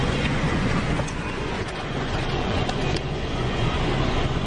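Steady road and engine noise inside a moving car's cabin: a continuous low rumble with a hiss above it.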